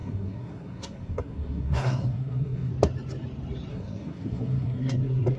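A man's heavy breath out, once, between burpee reps, over a steady low hum, with a few sharp ticks.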